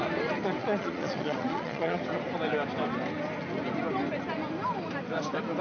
Place de l'Albertine, Bruxelles, Belgium - Balance ton bar demonstration
Demontstration to boycott bars and discos and denounce drug-related sexual abuse in them.
There have been a lot of testimonies along the evening, in this recording you can hear some journalists making interviews of participants.
Tech Note : Sony PCM-D100 internal microphones.